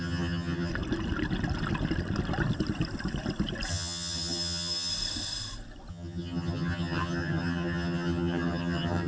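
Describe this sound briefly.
Scuba regulator breathing underwater.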